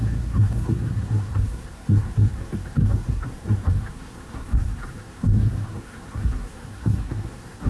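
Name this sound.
trolling motor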